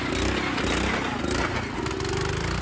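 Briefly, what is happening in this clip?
A modified garden tractor's small engine runs steadily under load as it is driven.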